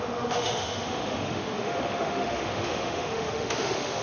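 Badminton racket strings hitting a shuttlecock twice, a sharp smack about half a second in and another about three seconds later, over a steady hum in the hall.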